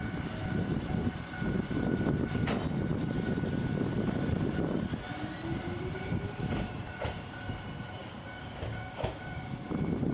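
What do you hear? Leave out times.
Railway level-crossing warning bell ringing steadily over the sound of an electric train running past.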